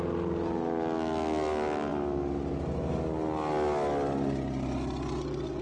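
Radial engine of a Boeing Stearman display biplane droning as it flies past, swelling louder twice, with its pitch sliding down as it passes.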